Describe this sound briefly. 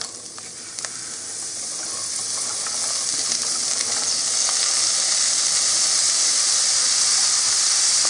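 Chopped green onion scapes dropped into a hot stainless steel pan of melted ghee: a few light clicks as the pieces land.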